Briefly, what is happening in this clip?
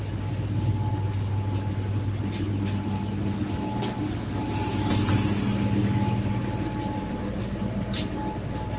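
Steady hum of a Vande Bharat train coach heard from inside, with a faint steady whine above it and scattered small clicks and knocks.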